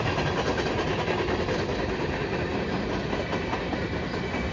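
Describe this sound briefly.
Freight train of boxcars and tank cars rolling past at close range: a steady rumble of steel wheels on rail, with light clicking as the wheels cross rail joints.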